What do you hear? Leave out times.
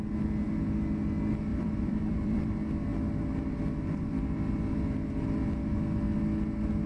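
Cabin noise of a Boeing 747-400 in its climb after takeoff, heard at a window seat by the wing. The General Electric CF6 turbofans at climb power make a steady rush of air with a constant hum of several held tones over it.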